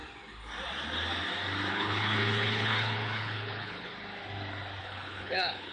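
Toyota Fortuner's turbodiesel engine revved once from idle: it climbs from about half a second in, holds near the top for a second or two, then falls back toward idle.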